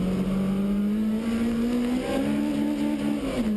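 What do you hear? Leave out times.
Supercharged BMW E30 race car's engine running hard, heard from inside the stripped cabin. The revs climb and fall repeatedly with the throttle.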